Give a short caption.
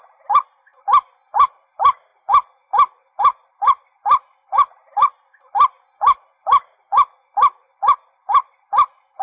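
White-breasted waterhen calling.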